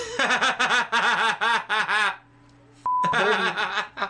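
A man laughing in two bouts of rapid, repeated ha-ha pulses. A brief high beep comes between them, about three seconds in.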